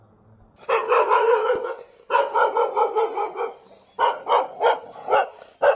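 A dog barking, starting about a second in: two runs of rapid barks about a second long each, then five short separate barks near the end.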